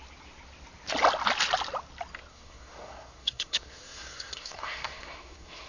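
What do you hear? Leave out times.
Shallow water sloshing and splashing.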